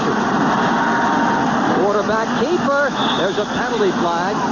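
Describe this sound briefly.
A male television commentator talking over steady stadium crowd noise.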